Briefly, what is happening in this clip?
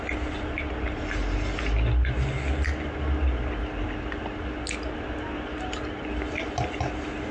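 A person chewing pasta close to the microphone with the mouth closed, with soft, scattered wet mouth clicks throughout over a faint steady hum.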